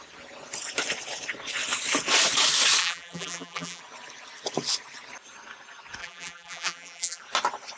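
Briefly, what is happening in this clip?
Plastic wrapping rustling and crinkling and cardboard packaging being handled as parts are lifted out of a box. It comes in irregular bursts.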